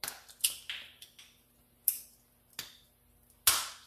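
Sharp plastic clicks and snaps, about seven spread irregularly, the loudest near the end, as the tips are cut off a two-part epoxy syringe and it is handled.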